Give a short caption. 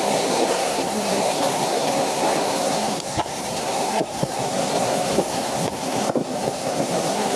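Heavy downpour of rain pouring onto a tiled balcony: a dense, steady hiss with scattered sharp ticks of drops striking nearby surfaces.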